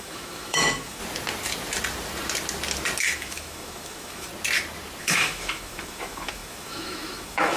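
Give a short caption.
Eggs being cracked and emptied into a glass bowl: scattered sharp taps and clicks of shell against the glass.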